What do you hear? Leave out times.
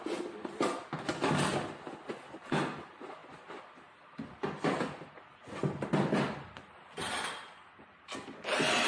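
Sheet metal duct pieces handled in a workshop: repeated knocks and clatter of the metal.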